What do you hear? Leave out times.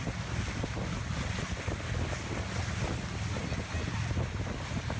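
Wind buffeting the microphone and water rushing along the hull of a motorboat running at speed across a lake, a loud, steady rumbling rush.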